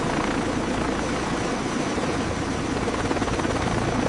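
V-22 Osprey tiltrotor running on the ground with its nacelles vertical: the steady, dense noise of its two proprotors and turboshaft engines, with a faint high whine over it.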